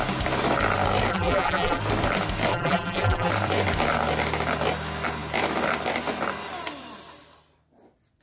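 Electric hand mixer beating cupcake batter in a plastic jug: a steady motor hum with rapid clicks from the beaters. The sound fades away about seven seconds in, leaving near silence with one brief soft sound.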